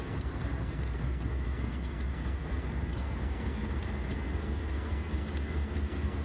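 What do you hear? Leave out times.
Several Union Pacific diesel-electric locomotives passing at close range.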